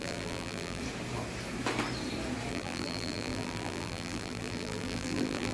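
Steady rush of running water inside a bird aviary, with one short high bird whistle about three seconds in and a sharp click about two seconds in.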